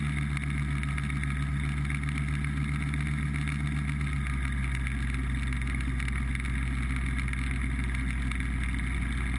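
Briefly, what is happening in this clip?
BBV2+2 hovercraft's engine and fan running under way, loud and continuous.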